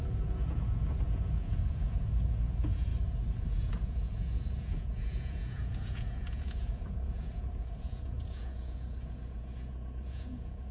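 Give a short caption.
Car driving on a wet road, heard from inside the cabin: a steady low engine and road rumble, with repeated hissing surges from the tyres on wet tarmac and standing water.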